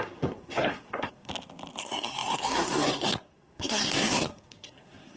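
Close-miked rustling of a paper shopping bag and an iPhone 16 Pro box being handled, with scraping and scratching. About four seconds in comes a short, sharp tearing rasp as the box's pull-tab seal strip is torn off.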